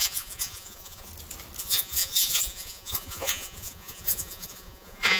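Scattered light clicks and rattles of a wiring harness's plastic connectors and loom knocking against a bare engine as it is handled and routed, with one louder clack near the end.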